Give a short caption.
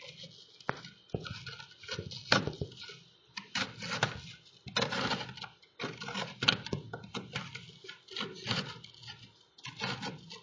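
Knife scraping thick frost off the inside walls of a freezer: a run of irregular scrapes and crunches as the ice is shaved and broken loose.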